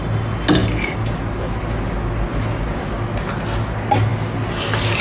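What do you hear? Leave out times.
A few short clinks and knocks of dishes being set down on a stone countertop.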